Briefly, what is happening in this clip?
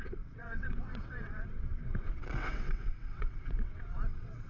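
Side-by-side UTV engines running at idle, a steady rumble, with several sharp knocks from the camera mount being handled and repositioned.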